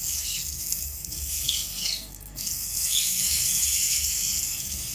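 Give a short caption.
Fat sizzling steadily in a hot nonstick frying pan as an egg fries.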